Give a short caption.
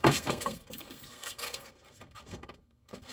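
Rigid 3/4-inch XPS foam insulation board scraping and knocking against a van's metal roof ribs as it is pushed up into place, with scattered sharp clicks and rustles.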